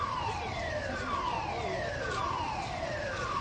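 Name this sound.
siren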